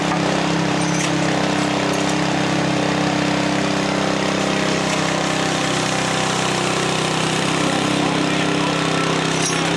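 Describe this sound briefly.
An engine running steadily at an unchanging speed, with faint indistinct voices now and then.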